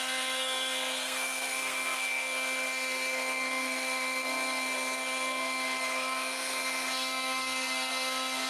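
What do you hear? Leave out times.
CNC router spindle milling an aluminium block with an end mill: a steady whine of several fixed tones over the constant hiss and rasp of the cut.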